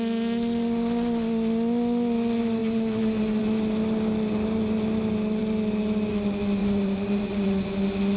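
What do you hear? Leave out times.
Lumenier QAV540G quadcopter's motors and propellers humming steadily, heard from the camera on board.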